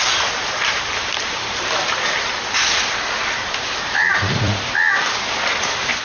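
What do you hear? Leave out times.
A crow cawing over a steady outdoor hiss.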